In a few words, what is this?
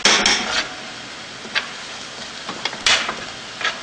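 stir-frying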